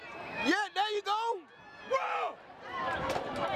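Spectators yelling to urge on runners in a 400 m track race: a few drawn-out, high-pitched shouts, the loudest about half a second in, over a noisy background.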